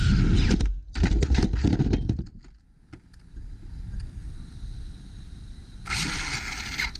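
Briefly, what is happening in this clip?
Losi Baja Rey RC truck running fast on pavement, its drivetrain and tyres loud and steady.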